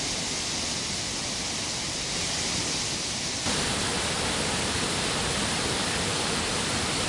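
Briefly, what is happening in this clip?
Mountain stream rushing over rocks in a steady roar of water.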